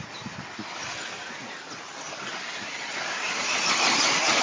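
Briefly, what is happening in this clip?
1:10 scale 4WD electric off-road RC buggies racing on dirt.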